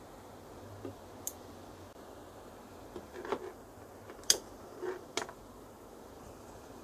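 A few light sharp clicks and taps as pliers are set down and the small inline rocker switch on a lamp cord is handled. The sharpest click comes about four and a half seconds in.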